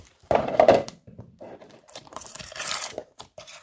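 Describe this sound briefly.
Hands pressing, squishing and pulling old beaded slime out of plastic tubs: irregular wet crackles, crunches and squelches, with plastic lids and containers handled.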